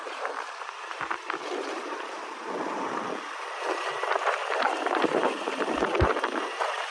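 Wind rushing over the microphone of a camera carried on a moving two-wheeler, with the rider's motor and tyres under it. The wind buffets harder from about four seconds in, with crackling gusts.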